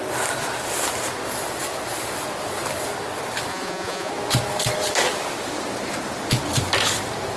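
Dry coconuts knocking and rustling against each other as a heap of them is rummaged through by hand, with a few sharp knocks about four and a half seconds in and another cluster about six and a half seconds in.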